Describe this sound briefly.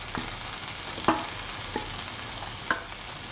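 Cooked mung beans sizzling in hot oil in a pan with sautéed onions and shallots, a steady hiss, with a few short clinks against the pan as they are stirred.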